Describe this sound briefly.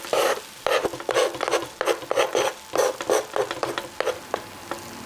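Wooden spatula scraping and pushing fried rice across a BRUNO hot plate's cooking surface.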